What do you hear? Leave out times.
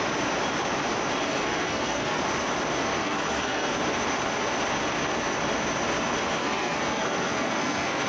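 Machinery of an automatic pita bread production line running in a factory hall: a loud, steady rushing noise with no distinct rhythm or beat.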